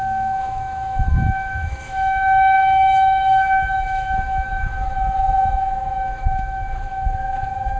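Outdoor tornado warning siren sounding a steady wail at one pitch, its loudness swelling and easing a little. Low rumbling runs underneath and is loudest about one and a half seconds in.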